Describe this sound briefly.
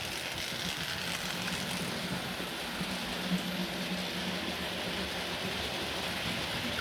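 Model trains running on the layout: wheels rolling along the rails with a steady rushing hiss over a low motor hum.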